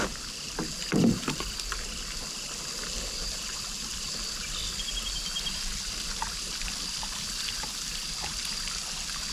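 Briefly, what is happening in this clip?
Water splashing as a small hooked catfish thrashes at the surface and is grabbed and lifted out of the pond.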